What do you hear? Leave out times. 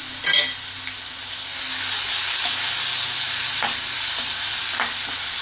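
Crushed garlic sizzling in hot oil with spluttered mustard seeds and cumin in a stainless-steel kadai: a tadka being fried.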